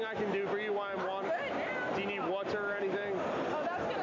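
A woman's voice talking loudly and high-pitched, with some syllables drawn out.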